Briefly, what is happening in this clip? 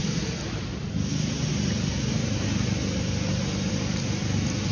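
Steady outdoor background noise, heaviest in the low range.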